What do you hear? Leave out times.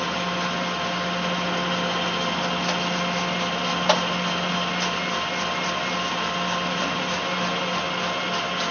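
Tow truck's engine running steadily with a tonal whine.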